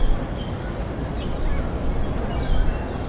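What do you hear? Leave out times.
Birds chirping: many short, high calls that sweep downward in pitch, overlapping and repeating, over a low rumble.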